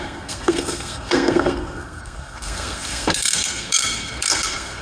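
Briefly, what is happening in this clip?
Hand tools working on a heavy truck's wheel hub: a 4-inch socket fitted over the axle nut and turned off.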